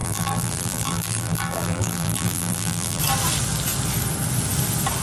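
Steel teppanyaki spatula and fork clicking and scraping on the hot griddle, with a quick run of taps in the first couple of seconds and a few more later, over the steady sizzle of seafood frying. A steady low hum runs underneath.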